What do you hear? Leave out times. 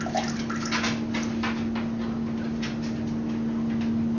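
Liquid slip pouring off an upturned mug and dripping into a plastic jug.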